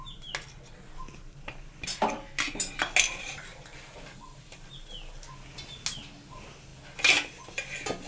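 Metal spoon clinking and knocking against a frying pan and spice container as cumin seeds are put into hot mustard oil, in two clusters of sharp clicks about two seconds in and about seven seconds in. Small high chirps repeat faintly behind it.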